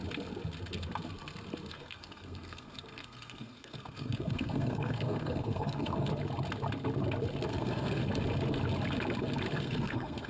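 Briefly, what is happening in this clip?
Underwater.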